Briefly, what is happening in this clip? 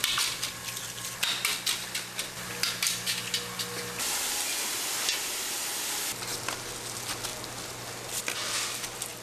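Tteokbokki sizzling on a flat iron griddle, with sharp clicks and scrapes of metal utensils.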